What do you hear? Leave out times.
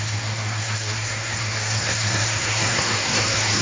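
A 428 cubic-inch Ford V8 with headers and Magnaflow exhaust idling steadily, heard from inside the cab as an even low hum.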